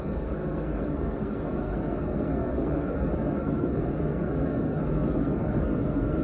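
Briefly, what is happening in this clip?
Cosori electric glass kettle heating water.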